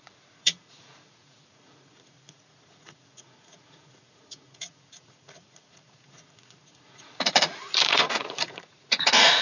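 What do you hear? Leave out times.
A brass padlock and steel lock picks being handled: faint ticks of picking.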